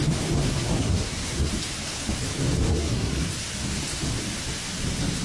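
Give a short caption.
Storm wind and heavy rain.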